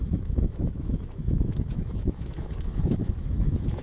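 Wind buffeting the microphone of a moving Honda Bros 150 motorcycle: an uneven low rumble.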